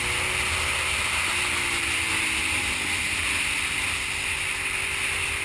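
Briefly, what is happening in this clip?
Sport motorcycle engine heard from the rider's seat, its revs rising and falling through the bends.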